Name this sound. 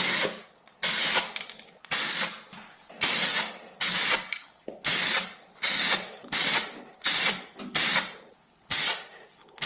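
spray paint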